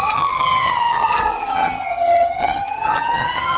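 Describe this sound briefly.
Ambulance siren heard from inside the vehicle's cab, switching several times between a rapid up-and-down yelp and a slower rising-and-falling wail, over the low drone of the engine.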